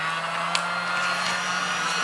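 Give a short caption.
A backpack vacuum cleaner's electric motor switched on.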